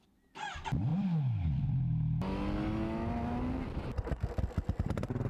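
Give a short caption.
Keys jingling as they are lifted off a hook.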